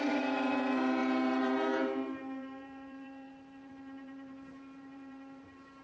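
String ensemble holding a loud, dense sustained chord that breaks off about two seconds in, leaving a single quiet bowed note held steadily at one pitch.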